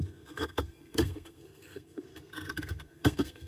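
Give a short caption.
Carving knife paring white pine in short, irregular strokes, each cut a brief scrape.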